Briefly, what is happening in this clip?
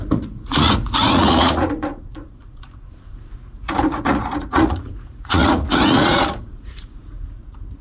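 Cordless drill spinning in four short runs, backing screws out of the sheet-metal cover of a PTAC air conditioner, with small clicks and handling noises between.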